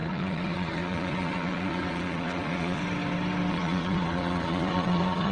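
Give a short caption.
John Deere 8400 self-propelled forage harvester running under load while picking up a grass windrow, its engine and chopping gear making a steady hum that grows louder as it comes closer, with the tractor hauling the trailer running alongside.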